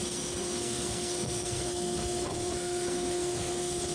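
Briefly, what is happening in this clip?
Dust-collection hose sucking air with a steady hiss, under the steady whine of a flex-shaft rotary carving tool grinding wood.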